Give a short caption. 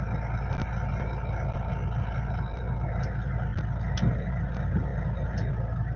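Toyota vehicle's engine idling steadily, heard from inside the cab, with a few light scattered ticks of rain on the windshield.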